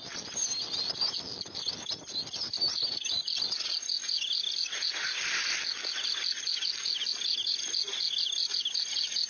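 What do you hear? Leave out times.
Crickets chirring: a fast, even, high-pitched pulsing.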